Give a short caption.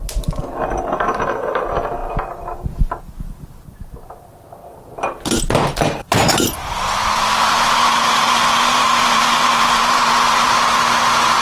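A household-object chain-reaction machine at work: a string of separate clicks, knocks, clinks and short rattles as small parts fall, roll and strike.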